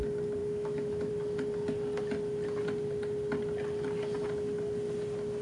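A steady pure tone runs over faint, irregular ticking and crackling from a Proctor Silex drip coffee maker heating and brewing; both cut off abruptly just before the end.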